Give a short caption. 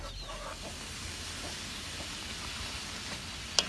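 Tamarind sauce sizzling as it simmers and reduces in an aluminium pan, with a metal spoon scraping and clicking against the pan as it is stirred.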